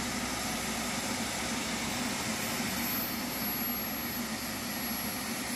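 Turbine engine of a large radio-controlled model jet running steadily and loud, a wide hiss with a high, thin whistle that dips slightly in pitch partway through.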